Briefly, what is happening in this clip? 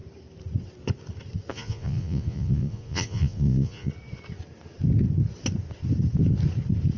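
A long-handled mattock digging into soil: repeated dull thuds and scrapes of the blade in the earth, with a few sharp clicks.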